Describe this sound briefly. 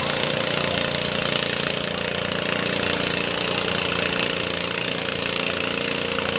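Lawn-stock garden pulling tractor's small engine idling steadily with a fast, even low putter, the tractor hitched and waiting to start its pull.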